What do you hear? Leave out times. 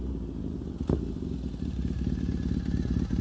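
2014 Triumph Thruxton 900 parallel-twin with a British Customs aftermarket exhaust approaching and passing close by.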